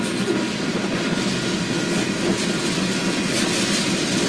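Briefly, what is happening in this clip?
Covered hopper freight cars rolling steadily past, a continuous rumble of steel wheels on rail with irregular clicks and clatter from the wheels and couplers.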